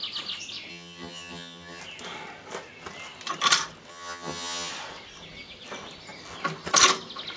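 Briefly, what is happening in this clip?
Metal scraping and clicking as a muzzle brake is threaded onto a rifle barrel, with birds chirping at times.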